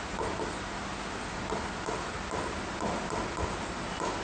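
A stylus tapping and clicking against the surface of an interactive touchscreen board during handwriting: about ten short, sharp taps at an uneven pace.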